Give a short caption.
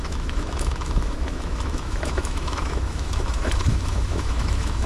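Bicycle being ridden along a path: tyres rolling and loose parts rattling over bumps.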